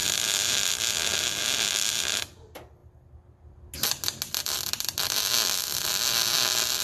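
MIG welder laying two tack welds on a steel beam: two runs of steady crackling arc hiss, the first about two and a half seconds long, then a short pause, then a longer one of about three and a half seconds that cuts off just before the end. The shielding gas has been turned up against the wind.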